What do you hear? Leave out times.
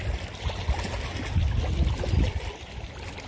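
Small waves lapping against the rocky lake shore.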